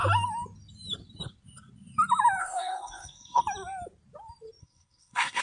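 Pomeranian vocalising in a string of short, pitched calls that slide up and down. The longest comes about two seconds in; it falls in pitch and then holds.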